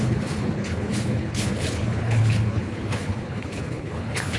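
Handling noise: a few soft clicks and rustles as parts and the camera are moved, with a sharper click or scrape near the end, over a low steady background hum.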